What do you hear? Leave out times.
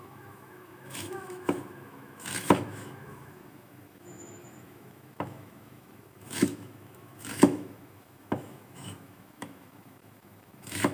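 Kitchen knife chopping an onion on a wooden cutting board: about ten sharp knocks of the blade hitting the board, irregularly spaced.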